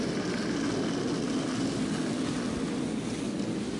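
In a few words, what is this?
curling stone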